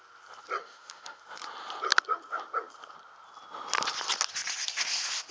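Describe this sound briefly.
Handheld-camera handling noise and footsteps in grass: irregular rustles and clicks.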